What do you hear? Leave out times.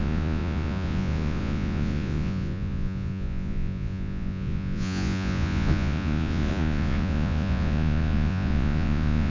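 Case IH tractor engine running steadily with a low hum.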